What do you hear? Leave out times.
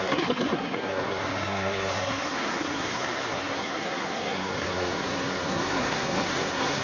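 Heavy diesel engines of a Caterpillar 385C LME excavator and a Cat dump truck running steadily, with a wavering whine over the low engine note as the excavator swings and loads.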